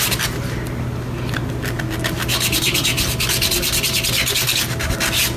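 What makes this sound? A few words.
nail buffer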